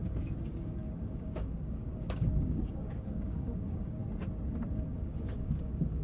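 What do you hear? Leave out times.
Cabin noise inside a British Airways Airbus A380 on the ground: a steady low rumble with scattered clicks.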